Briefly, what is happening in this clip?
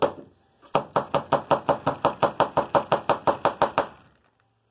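A metal punch knocked repeatedly down inside a shotgun shell, seating a large pistol primer into the shell's 209 primer pocket until it sits flush. Four quick knocks, a short pause.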